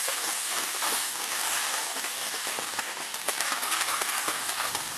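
Skis sliding over packed snow: a steady hiss with many small crackles and scrapes.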